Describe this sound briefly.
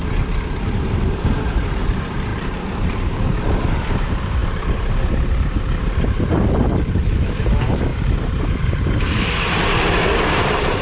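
Four-wheel drive's engine working hard as the vehicle tries to climb out of soft, powdery sand.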